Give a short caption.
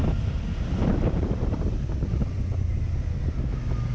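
Motorcycle engine running on a hairpin climb, its note falling and rising with the throttle through the bends, under heavy wind buffeting on a helmet-mounted microphone.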